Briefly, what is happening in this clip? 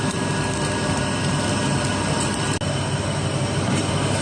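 Water trickling from a garden hose into a basin as greens are washed.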